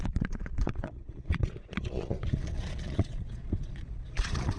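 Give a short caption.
Water sloshing and splashing as a small Indo-Pacific tarpon is lowered into shallow lagoon water and released, mixed with loud close handling noise.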